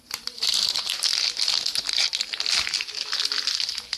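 Plastic collectible sticker packet crinkling and crackling as it is handled and opened by hand, starting about half a second in.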